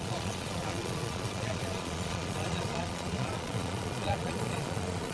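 A combine harvester's diesel engine and threshing machinery running steadily while it cuts a dry standing crop, a continuous low rumble with a steady hum above it.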